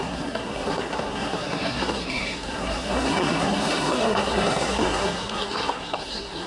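Mercedes-Benz 190 SL roadster running slowly up a gravel drive, its tyres crunching on the stones. The sound grows louder about halfway through.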